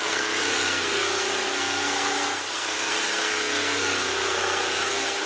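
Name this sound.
jigsaw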